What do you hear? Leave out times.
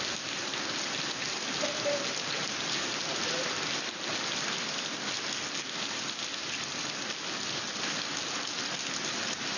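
Heavy rain falling steadily, splashing into puddles on a wet paved yard: an even, unbroken hiss of rain.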